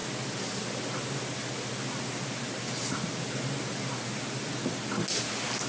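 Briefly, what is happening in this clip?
Paper scrapbook pieces being handled and pressed onto a layout on a cutting mat.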